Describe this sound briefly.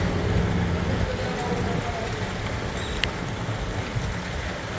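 Boat motor running steadily, a low hum under the rush of water along the hull.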